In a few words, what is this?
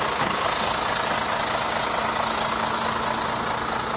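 truck engine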